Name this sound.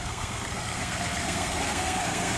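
diesel train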